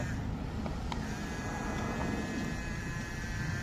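Small electric gear motor of a remote-control toy wheel loader whining steadily as it raises the loader's bucket arm. The whine starts about a second in and stops just before the end.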